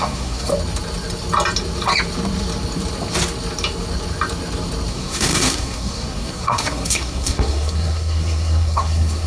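Thin stream of water from a kitchen faucet dripping and splashing into a stainless steel sink as a pet parrot bathes under it, with scattered drips and a brief louder rush of noise a little before the middle.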